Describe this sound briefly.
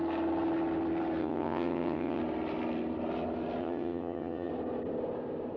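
Single propeller engine of a ski-equipped bush plane at full power as it takes off from snow and climbs away.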